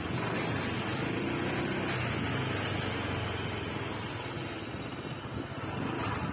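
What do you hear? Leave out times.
Small motor scooter engine running while riding along a street, with wind on the microphone.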